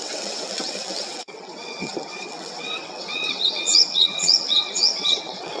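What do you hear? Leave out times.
Birds chirping over a steady low background rumble.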